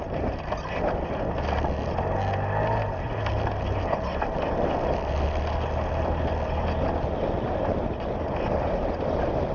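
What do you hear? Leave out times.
Side-by-side UTV driving along a dirt road: its engine running steadily under way over a constant rumble of tyres and road.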